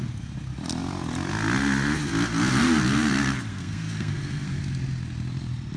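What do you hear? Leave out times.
KTM dirt bike engine revving, rising and falling, with two louder surges.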